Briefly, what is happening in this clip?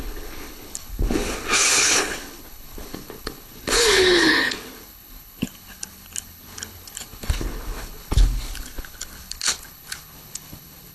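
Close-miked biting of a raw garlic clove.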